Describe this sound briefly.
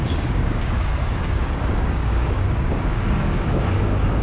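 Steady rumble and road noise of a moving vehicle, with wind buffeting the microphone.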